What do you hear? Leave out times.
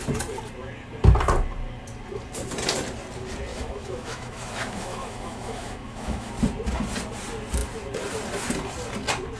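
Handling of a cardboard box and its packaging while a basketball is taken out: scattered knocks and rustles.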